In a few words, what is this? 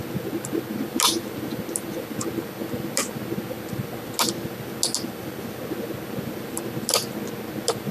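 router spindle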